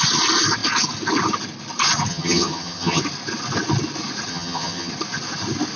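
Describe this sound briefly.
Hand-cranked wire bingo cage being spun, its balls rattling and tumbling against the wire, to draw a number.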